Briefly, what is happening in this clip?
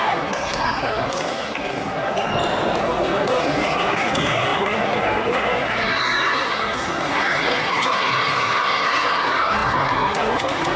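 Busy badminton-hall din from several matches at once: sneakers squeaking on the wooden courts and scattered voices, echoing in the large hall.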